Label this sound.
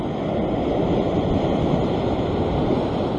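ocean waves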